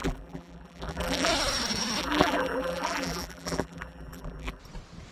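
Helsport Reinsfjell Pro 2 tent door zipper being pulled open, a scratchy hiss loudest from about one to three seconds in, under a person's drawn-out, wavering vocal sound, followed by a few light clicks of the fabric and zipper.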